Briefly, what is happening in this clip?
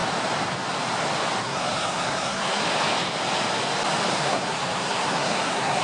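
Ocean surf washing in and out, blended with a steady brown-noise hiss. The waves swell and ease.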